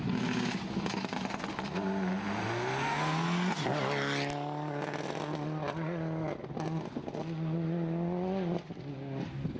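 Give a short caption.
Subaru Impreza rally car's flat-four engine revving hard at full throttle.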